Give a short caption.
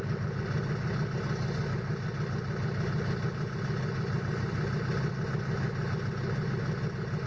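John Deere 310G backhoe's PowerTech 4.5-litre diesel engine running at a steady, unchanging speed while the backhoe boom and bucket are worked.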